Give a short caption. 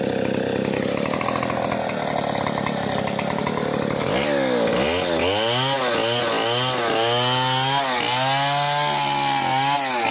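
Large two-stroke chainsaw felling a mindri tree.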